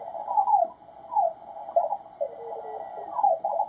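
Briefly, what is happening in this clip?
Ten-Tec Paragon 585 HF transceiver's receiver audio: a narrow band of hiss crossed by several brief whistling tones that glide in pitch as the tuning knob sweeps across stations in the 40-metre band.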